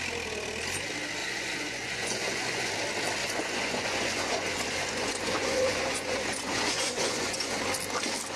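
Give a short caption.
Komatsu bulldozer running under work: a steady engine drone with a wavering whine, over a continual clatter of small clanks and rattles.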